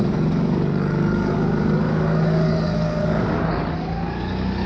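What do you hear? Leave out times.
Sodi RX8 rental go-kart's four-stroke engine, heard from onboard.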